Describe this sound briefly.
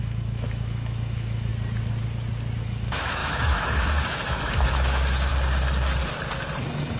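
Toyota Hilux pickup engine running steadily at low revs, a constant low drone, as the truck crawls over a steep, muddy, rocky off-road trail.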